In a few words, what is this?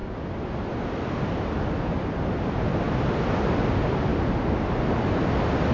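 ocean waves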